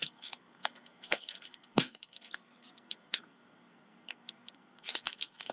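A foil trading-card pack crinkling and crackling as it is torn open and handled: irregular crinkles and clicks, with one sharp crackle about two seconds in and a brief lull before more crinkling near the end.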